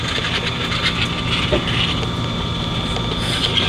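A steady engine hum with a thin, steady high whine above it.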